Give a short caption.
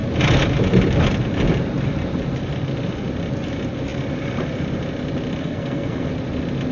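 Steady engine and road rumble of a car driving along, heard from inside the cabin, with a low engine hum running underneath.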